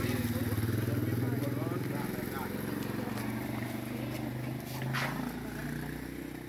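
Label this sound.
motorcycle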